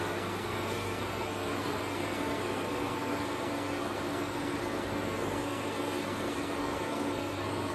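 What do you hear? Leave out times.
Vacuum fryer machine running steadily: a constant hum from its vacuum pump and motors.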